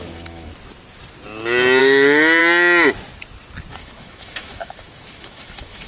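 A cow mooing: the tail of one moo fades out at the start, then a loud moo of about a second and a half that rises in pitch and cuts off sharply.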